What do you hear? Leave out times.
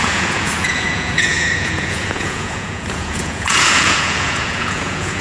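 Badminton doubles rally: rackets striking the shuttlecock in sharp cracks.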